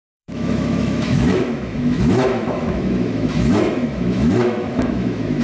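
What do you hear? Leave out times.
Lamborghini Huracán V10 revving through a straight-through Capristo exhaust with the Afterburner package.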